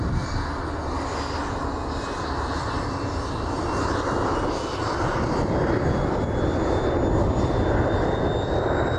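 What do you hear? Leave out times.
Cessna Citation C525 business jet's twin Williams FJ44 turbofans whining at taxi power as it lines up on the runway.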